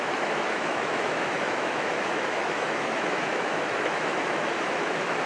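Mountain creek rushing over rocks and into a pool, a steady, even rush of whitewater.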